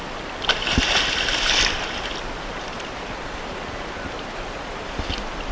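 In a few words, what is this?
fish splashing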